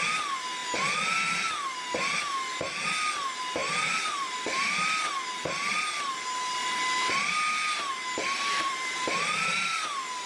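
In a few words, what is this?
vacuum cleaner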